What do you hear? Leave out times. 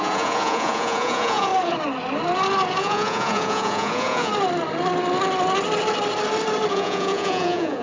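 The electric motor and gearbox of a 1/10-scale RC4WD Trail Finder 2 rock crawler whine as it crawls over rocks. The pitch rises and falls with the throttle and dips low several times.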